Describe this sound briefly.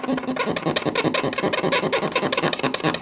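Cotton swab rubbed quickly back and forth, close to the microphone, wiping away superglue.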